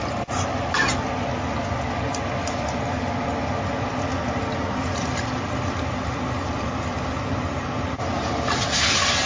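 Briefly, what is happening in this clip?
Meat juices sizzling steadily in a frying pan.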